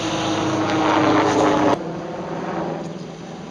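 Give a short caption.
Wind blowing on the camera microphone: a loud rumbling noise that builds.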